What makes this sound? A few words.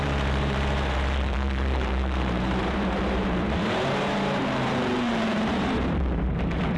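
car engine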